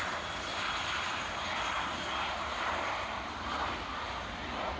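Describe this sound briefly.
Business jet's engines at takeoff power during the takeoff roll.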